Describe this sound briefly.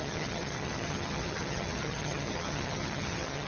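Muddy floodwater rushing across a road in a fast torrent, a steady unbroken rush of water.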